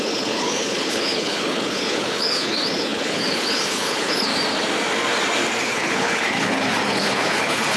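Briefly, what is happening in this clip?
Street ambience.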